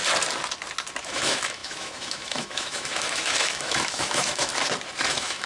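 Plastic-wrapped medical supplies crinkling and rustling as they are handled in a backpack compartment. Loudest at the start, then lighter scattered rustles and small clicks.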